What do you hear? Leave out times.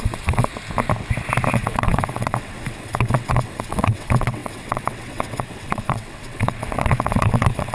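Water rushing and spraying off a towed board skimming across a lake, in irregular surges with sharp slaps as the board hits small chop.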